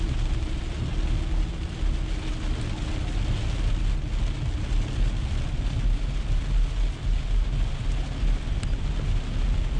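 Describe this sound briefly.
Heavy rain falling on a car's windshield and roof, heard from inside the cabin over a steady low rumble of tyres on the flooded road. The sound is an even, unbroken wash with no single loud event.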